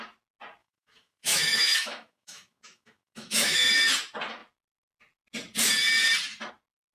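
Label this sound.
impact wrench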